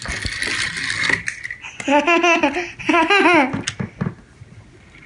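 Toddler laughing in two bursts of quick, high-pitched giggles about two and three seconds in, after a soft hissing rush in the first second or so.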